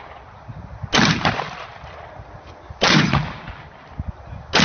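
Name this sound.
shotgun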